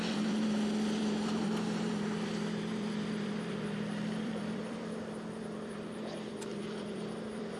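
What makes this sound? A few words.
motorboat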